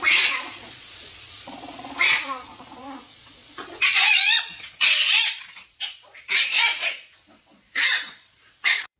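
A chihuahua and a cat sparring: a steady low growl, then a string of about eight sharp snarling bursts as they go at each other, stopping just before the end.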